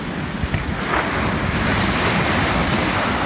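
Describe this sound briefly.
Ocean surf washing and breaking on the shore, with wind buffeting the microphone as a steady low rumble. A few short knocks.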